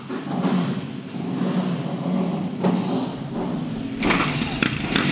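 Motorbike engine running, starting abruptly and carrying on steadily, with a brighter, louder stretch from about four seconds in.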